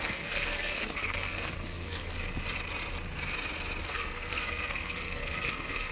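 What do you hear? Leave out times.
Drivetrain of a WPL C74 radio-controlled Suzuki Jimny JA11 model, an electric motor with a two-speed gearbox and metal propeller shaft, whining steadily as the truck crawls over snow, with scattered clicks and rattles.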